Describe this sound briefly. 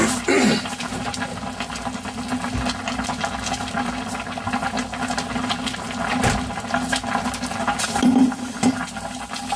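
Ramen noodles and dumplings simmering in a glass saucepan on an electric hob: a soft bubbling patter, with a few sharp knocks and clinks against the pot.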